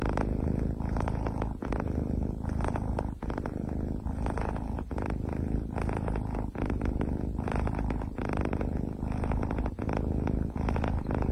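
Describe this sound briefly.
Kitten purring close to the microphone.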